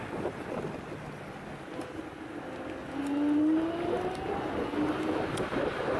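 Wind rushing over the microphone of a moving ride, with a mechanical hum rising slowly in pitch about two seconds in, loudest near the middle, then fading. There is a single sharp click near the end.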